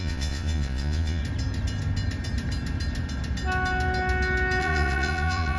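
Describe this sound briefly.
Sprinter diesel multiple-unit train sounding its horn in several held blasts over a steady low rumble.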